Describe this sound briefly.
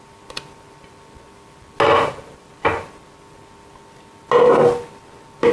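A metal spoon knocking and scraping against a steel cooking pot and a bowl as food is tipped into the stock.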